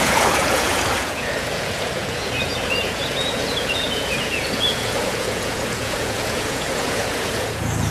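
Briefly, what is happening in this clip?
Swollen, fast-flowing floodwater rushing along a stream channel.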